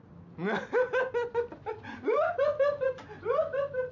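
A person laughing: a run of quick, high-pitched 'ha-ha' bursts, about five a second, starting about half a second in.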